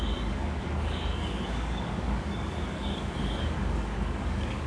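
Steady low background rumble, with faint high squeaks of a marker writing on a whiteboard at the start and again about three seconds in.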